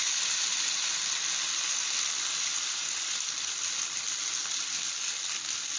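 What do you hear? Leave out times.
Egg and cleavers omelette mixture sizzling in hot olive oil in a non-stick frying pan, the sizzle slowly dying down.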